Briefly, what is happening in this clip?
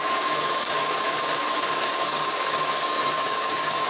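TIG welding arc on thin titanium sheet.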